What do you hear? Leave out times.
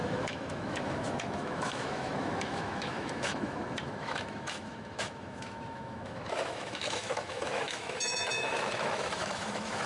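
Metal snow shovels and ice scrapers chopping and scraping at packed snow and ice on a paved sidewalk: an irregular run of sharp knocks and scrapes over city street noise.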